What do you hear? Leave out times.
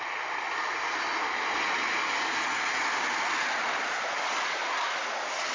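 Great Western Railway High Speed Train with Class 43 diesel power cars passing at speed without stopping: a loud rush of engine and wheel noise that rises as it approaches.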